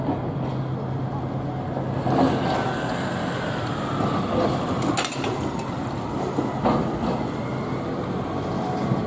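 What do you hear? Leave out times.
Iyotetsu 5000-series low-floor tram running slowly around a curve over street track and points.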